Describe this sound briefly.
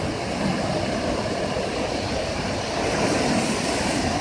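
Small waves breaking and washing up a sandy shore, the surf swelling and fading in slow surges.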